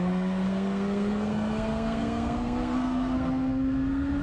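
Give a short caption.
Engine of a vehicle lapping a race circuit, heard from on board. Its pitch falls and rises in long, smooth sweeps as it slows and speeds up, over a steady rush of noise.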